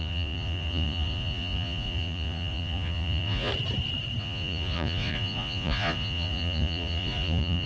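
Night insects calling: one steady high trill with a second insect chirping about five times a second above it. A few sharp knocks stand out around the middle.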